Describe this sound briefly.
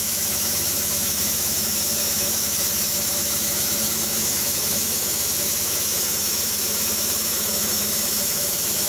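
DACK SMP 13/85 band sawmill running unloaded at full throttle: the petrol engine at maximum revs drives the band blade at full speed through the freshly tensioned drive belt. A steady engine drone with a high hiss over it, unchanging throughout.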